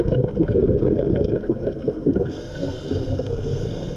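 Muffled underwater gurgling and bubbling: a low, irregular rumble with no clear rhythm.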